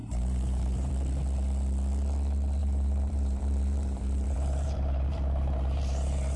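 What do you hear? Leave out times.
The four-cylinder diesel engine of a Zetor 7011 tractor runs steadily under load while pulling a harrow through muddy ground, with a deep, even drone.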